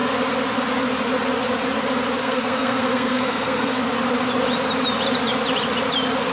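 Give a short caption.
Honeybee swarm in flight: a steady, unbroken buzz of a great many bees in the air around the swarming colony.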